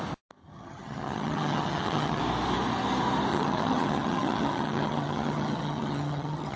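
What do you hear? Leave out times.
Street traffic: city buses and cars driving past, their engines running in a steady hum of road noise.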